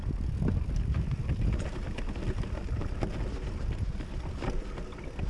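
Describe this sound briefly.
29er mountain bike descending a rooty dirt trail, with wind buffeting the rider's camera microphone: a steady rumble of the tyres on dirt, broken by many short knocks and rattles as the bike hits roots and rocks.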